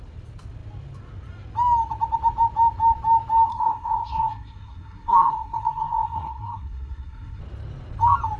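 Zebra dove (perkutut) giving three bouts of rapid staccato coos, about five notes a second. The last two bouts open with a higher note.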